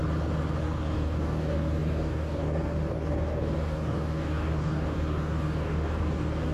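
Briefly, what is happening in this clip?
Light airplane's engine and propeller droning steadily in cruise flight, heard from inside the cabin.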